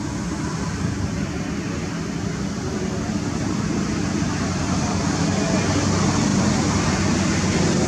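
A steady low engine-like hum that grows gradually louder, over a steady high hiss.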